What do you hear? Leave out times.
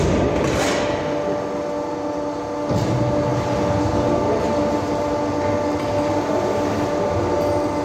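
Automatic silage bagging machine at work.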